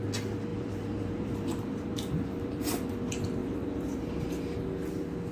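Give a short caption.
Eating by hand: fingers mixing rice and vegetables on a steel plate, and chewing with many short wet mouth clicks and smacks, over a steady hum.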